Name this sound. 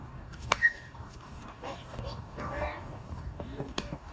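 softball bat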